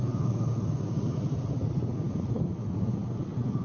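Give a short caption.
Bus engines idling: a steady low rumble with a faint high whine.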